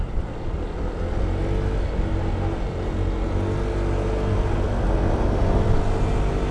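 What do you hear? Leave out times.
Honda ADV 150 scooter's single-cylinder engine running steadily under load while climbing a steep grade.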